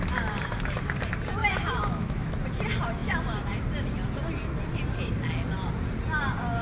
Freedom Plaza, Taipei City - Opposition to nuclear power
Famous writer, speech, Opposition to nuclear power
Binaural recordings
Taipei City, Taiwan